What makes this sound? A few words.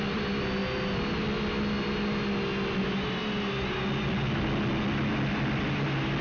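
drone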